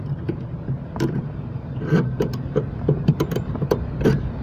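Irregular sharp metallic clicks and taps of a hand tool working on the clutch pedal's pushrod pin, over a steady low hum.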